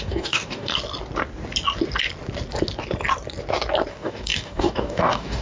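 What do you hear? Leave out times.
A person chewing and biting food close to the microphone: panta bhat, rice soaked in water, eaten by hand with fried sides such as omelette, fried aubergine and aloo chop. There are frequent small crunches and wet chewing noises.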